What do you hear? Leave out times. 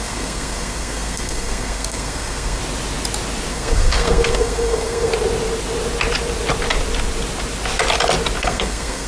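Computer keyboard keystrokes, typed slowly and sparsely.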